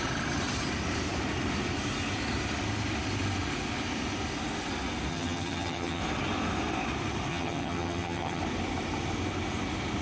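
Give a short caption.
Triplex plunger-pump pressure washer, driven by a 3 HP electric motor, running steadily while its foam cannon sprays a continuous hissing jet of foam.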